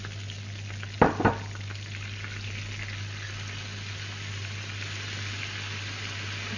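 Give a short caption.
Hot oil sizzling hard in a frying pan just after a little water has gone into the tempering of fried garlic, curry leaves and red chillies: the water is boiling off in the oil.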